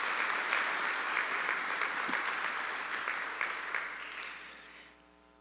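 Congregation applauding, starting suddenly and dying away about five seconds in.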